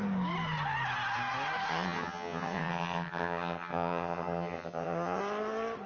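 Drift car's engine revving as it slides sideways through a corner, its note falling and rising several times, then climbing steadily before dropping off near the end, with the tyres skidding and smoking under wheelspin.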